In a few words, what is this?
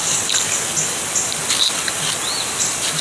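fork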